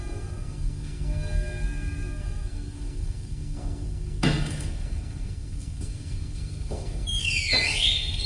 hilden, mittelstrasse, st. johannes kirche
läuten zum abendgebet, zunächst aufgenommen in der kirche dann gang zum ausagng und aussenaufnahme
soundmap nrw:
topographic field recordings, social ambiences